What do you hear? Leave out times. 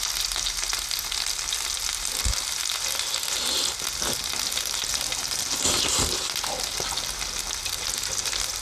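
Yakitori chicken skewers sizzling as they cook: a steady hiss with many small crackles and pops.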